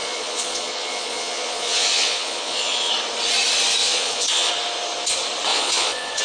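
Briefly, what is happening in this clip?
Brother industrial robot loader with a pneumatic gripper working at a CNC machining centre.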